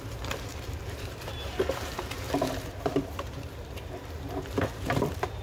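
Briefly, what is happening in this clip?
Unboxing handling noise: a cardboard box and a plastic bag around a corded screwdriver drill being handled.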